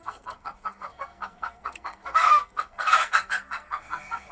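A chicken clucking in a fast, even run of short clucks, with two louder squawks about halfway through.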